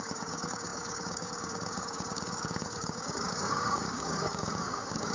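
Small outboard motor running just after starting, warming up at a steady idle, with its speed rising and falling briefly a couple of times in the second half as the throttle is worked in neutral.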